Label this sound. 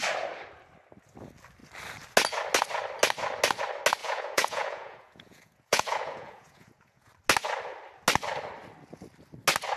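gunshot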